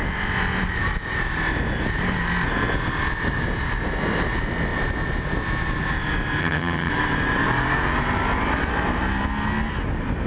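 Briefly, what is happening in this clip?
Sport motorcycle engine heard from on board, its pitch climbing and dropping again and again as the rider accelerates and eases off through the bends, over a steady rush of wind and road noise.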